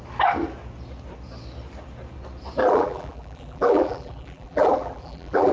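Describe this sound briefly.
A Boerboel barking repeatedly.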